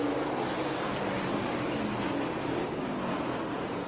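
Dirt super late model race cars' V8 engines running at speed around the track, heard as a steady rushing haze with a faint engine drone that slowly grows quieter.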